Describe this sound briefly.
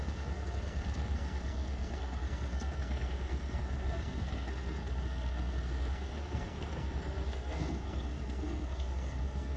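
An engine running steadily at idle with a low rumble and no change in speed.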